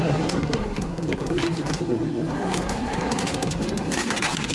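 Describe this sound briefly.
Opel Ascona B rally car's engine heard from inside the cabin at stage pace, revs rising and falling as it is driven through the gears.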